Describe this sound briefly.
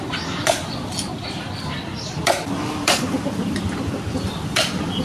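Heavy cleaver chopping through cow's feet, bone and hoof, on a wooden chopping block.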